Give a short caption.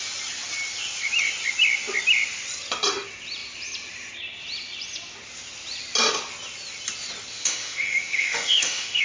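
Sliced vegetables sizzling in oil in a kadai, stirred and tossed with a metal spatula that clicks and scrapes against the pan. Bird chirps come in short bursts several times in the background.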